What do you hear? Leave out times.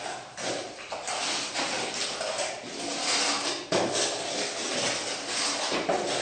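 Notched steel trowel scraping over a concrete subfloor as white flooring adhesive is spread, in irregular strokes with occasional knocks.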